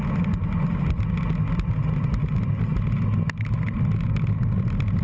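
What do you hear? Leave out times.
Loud, steady low rumble of wind buffeting the microphone of a camera mounted on a road bike being ridden at race speed, with tyre and road noise and scattered short knocks.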